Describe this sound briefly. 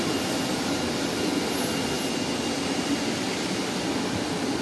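CNC oscillating-knife cutting machine with a router spindle running as it cuts and grooves a polyester fiber acoustic panel: a steady rushing machine noise with a faint high whine.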